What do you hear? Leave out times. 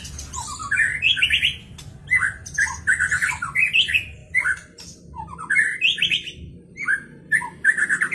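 White-rumped shama (murai batu) singing.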